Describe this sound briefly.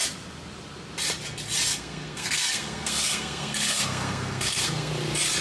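Broom sweeping dry leaves and litter into a dustpan on bare dirt ground.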